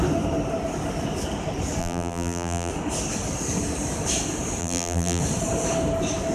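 A New York City Subway R160 train running through a tunnel, heard from the front cab: a steady loud rumble of wheels on rail. From about halfway a high-pitched wheel squeal and hiss grows, with a few sharp clicks over the rail joints.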